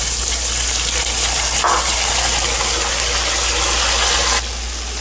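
Chopped tomatoes and sliced onions sizzling in hot oil in a metal wok, a steady hiss, with a single sharp knock about two seconds in. The sizzle drops off abruptly near the end.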